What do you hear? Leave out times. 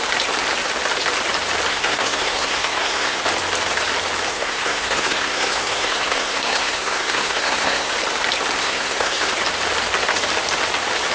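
Steady rain falling on a wet road, an even hiss throughout.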